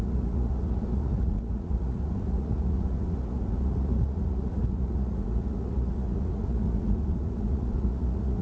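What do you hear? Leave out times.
Steady low rumble of a car driving, heard from inside the cabin.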